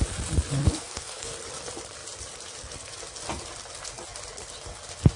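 Oil sizzling steadily under a stuffed msemen flatbread frying in a pan, with a few soft knocks near the start as the dough is pressed down by hand.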